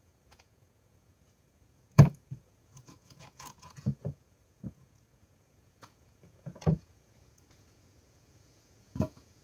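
Large machete-style knife chopping a fish on a wooden cutting board: a scattered series of sharp knocks of the blade on the board, the loudest about two and a half seconds in.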